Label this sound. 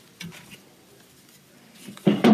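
fabric rustling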